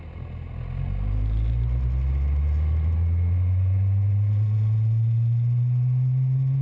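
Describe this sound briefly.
BMW S1000RR's 999 cc inline-four engine.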